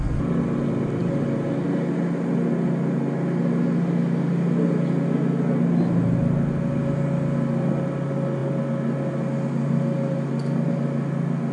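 Steady drone of vehicle traffic on the road bridge overhead, holding an even pitch.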